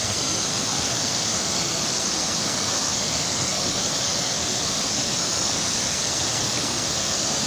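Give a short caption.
Steady rush of a muddy torrent of rain runoff pouring down a rocky landslide slope and over a washed-out road, an even, hissing roar of water.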